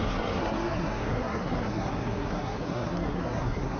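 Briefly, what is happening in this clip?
Wind on the microphone.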